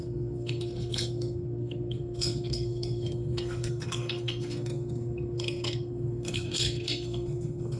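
Plastic measuring spoons clicking and scraping against a can of baking powder as a spoonful is scooped out and levelled, with scattered light clinks, over a steady low hum.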